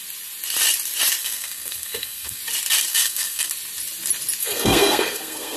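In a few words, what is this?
frying dosa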